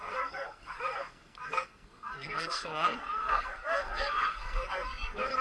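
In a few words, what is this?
dogs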